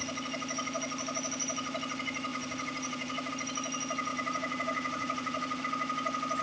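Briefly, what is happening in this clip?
5 hp belt-driven air compressor running steadily, with a fast, even pulsing from the pump.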